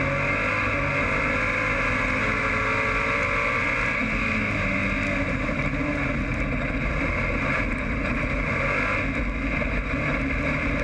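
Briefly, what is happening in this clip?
A dirt-track stock car's engine heard from inside the car, running hard at racing speed. Its pitch rises and falls in long swells as it laps.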